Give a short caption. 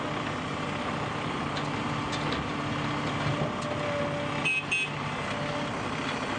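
Diesel engines of a Volvo EC210B crawler excavator and a dump truck running steadily under load.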